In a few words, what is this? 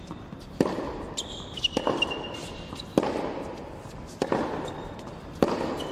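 tennis ball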